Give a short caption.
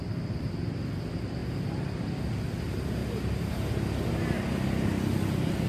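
Steady low outdoor rumble that grows slowly louder, with a few faint high chirps over it.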